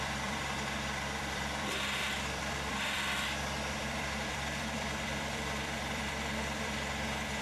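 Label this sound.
tractor engine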